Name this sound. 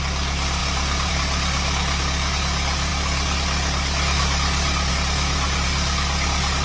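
tractor engine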